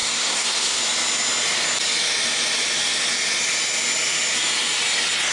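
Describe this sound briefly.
Hot air brush styler blowing steadily while drying and styling hair: rushing air with a thin high motor whine.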